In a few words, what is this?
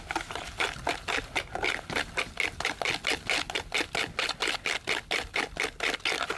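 clicking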